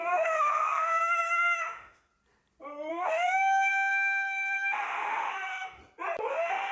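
A husky howling: three long howls, each sliding up in pitch and then held, the last one dropping away at the end.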